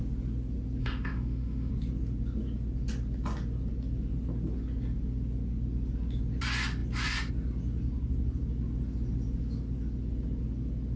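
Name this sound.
power screwdriver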